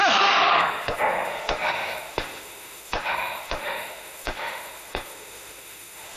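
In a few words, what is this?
footsteps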